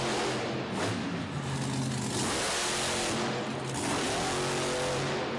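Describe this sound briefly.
Monster truck engine revving hard and easing off again and again as the truck is driven through its freestyle run, its pitch climbing and dropping many times.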